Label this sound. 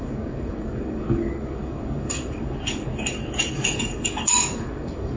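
cutlery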